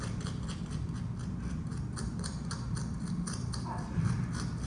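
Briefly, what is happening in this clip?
A small hand tool scratches and clicks as it scrapes into a block of red clay-like material, heard through gallery speakers over a steady low room rumble.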